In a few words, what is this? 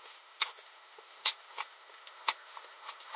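cooking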